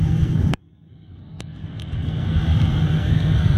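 Boeing 737-800's CFM56 jet engines rumbling as the airliner rolls out along the runway, with a steady low hum under the noise. About half a second in, the sound cuts out abruptly after a click, then fades back up over the next two seconds with a brighter hiss.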